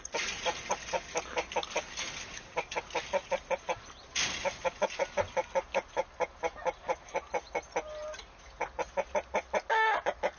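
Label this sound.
chicken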